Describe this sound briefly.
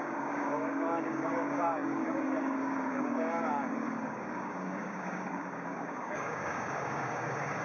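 Twin Suzuki 150 outboard motors running steadily with a boat underway, along with rushing water and wind.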